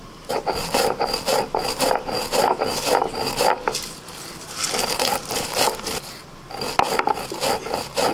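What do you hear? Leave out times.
Stone roller grinding whole spices (coriander, cumin, fennel, cardamom, bay leaf) on a textured stone grinding slab: rough rubbing and crushing with many irregular clicks and knocks of stone on stone and seeds.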